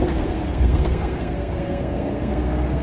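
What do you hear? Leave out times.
Scania L94UB single-deck bus heard from inside the saloon while under way: steady engine and road rumble.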